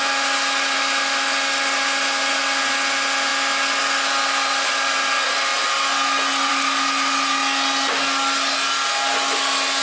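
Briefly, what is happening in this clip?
A stick vacuum cleaner's motor running steadily, with a high whine and a humming tone.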